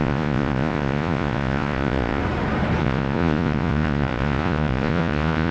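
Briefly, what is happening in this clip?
US Navy F-5N Tiger II fighters, each powered by twin J85 turbojets, running at takeoff power on their takeoff roll.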